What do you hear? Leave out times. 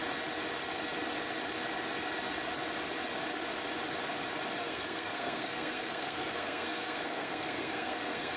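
Bee vacuum's motor running steadily with a constant whine, its hose held to the exposed comb in the wall cavity to suck up honeybees.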